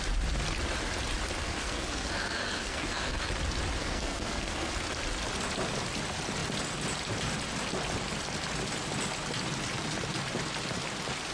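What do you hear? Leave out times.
Heavy rain falling steadily on a paved street, a dense even hiss.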